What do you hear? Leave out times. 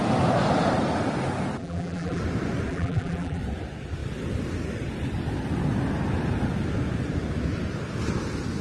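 Surf breaking and washing up on a beach.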